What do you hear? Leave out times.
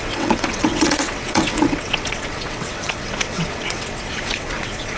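Calico cat licking paste from a squeeze-tube treat packet held out by hand.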